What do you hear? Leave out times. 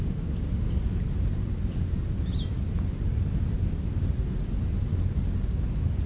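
Open-air lakeside ambience.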